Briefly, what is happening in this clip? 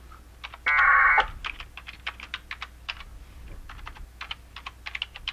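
Computer keyboard typing, a steady run of single keystroke clicks.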